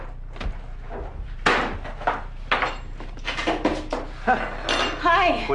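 Kitchen rummaging: a run of short knocks and rattles from cupboard doors, drawers and kitchenware, as in a search of the cupboards for something to eat. A brief voice comes in near the end.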